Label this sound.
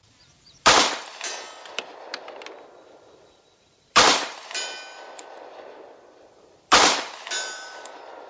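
pistol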